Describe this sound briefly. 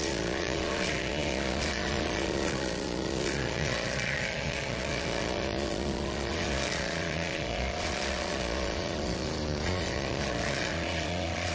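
Two-stroke 328-type backpack brush cutter running at high speed with a long metal blade cutting through grass and weeds; the engine pitch wavers up and down as the blade takes the load.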